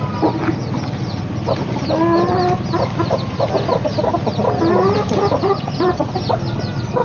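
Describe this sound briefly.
Chickens clucking off to the side, over a high, rapid chirping.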